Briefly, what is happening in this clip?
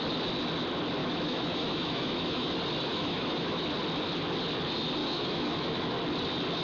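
Loud, steady rushing noise that does not change.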